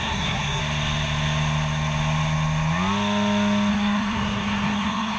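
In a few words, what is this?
model airplane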